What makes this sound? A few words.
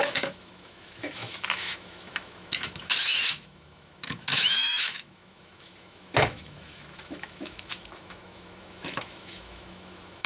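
power drill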